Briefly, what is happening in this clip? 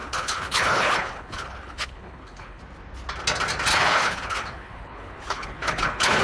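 Cordless drill-driver running in many short bursts, backing the screws out of a steel motorcycle shipping crate, with sharp metal knocks in between.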